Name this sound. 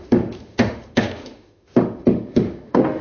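hammer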